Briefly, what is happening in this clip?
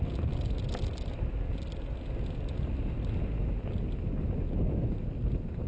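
Car driving down a loose gravel dirt track: a steady rumble of tyres over stones mixed with wind noise.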